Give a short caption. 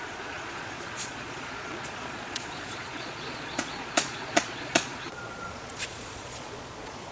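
A flowing stream rushing steadily.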